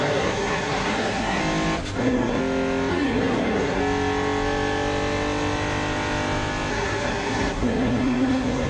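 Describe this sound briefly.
Modified engine of a 1962 Austin-Healey historic race car running hard on track, pulling up slowly in pitch through each gear, with brief dips at three gear changes.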